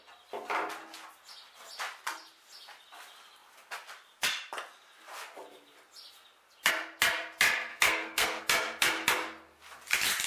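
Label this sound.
hammer and chisel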